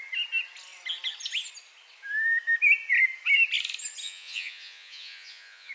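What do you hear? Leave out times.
Male common blackbird singing: a series of fluty whistled phrases with higher, squeakier notes mixed in, separated by short pauses.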